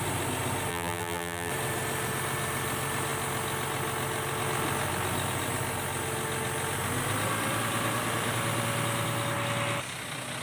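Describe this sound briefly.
Isuzu boom truck's diesel engine idling steadily, heard from beneath the truck.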